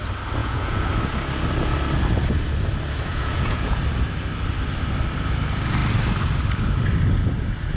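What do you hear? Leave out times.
Motorbike riding along a road.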